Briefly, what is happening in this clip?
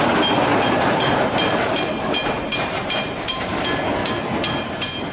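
Vintage electric tram pulling away.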